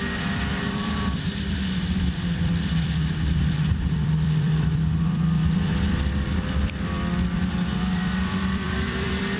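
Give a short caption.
Dodge Neon race car's four-cylinder engine at racing speed, heard on board.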